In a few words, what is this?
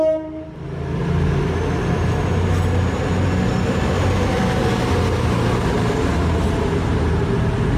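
diesel train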